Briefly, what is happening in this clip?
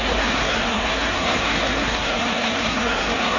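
An engine idling steadily, an even drone with no change in pitch or level.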